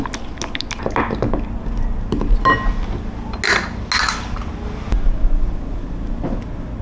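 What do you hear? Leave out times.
Wooden spoon stirring a thick spice marinade in a glass bowl: irregular scrapes and taps against the glass.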